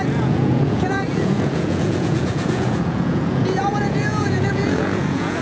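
A group of motorcycles and dirt bikes riding past on a city street, their engines revving up and down, with voices in the background.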